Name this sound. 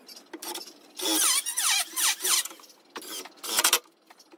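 cordless drill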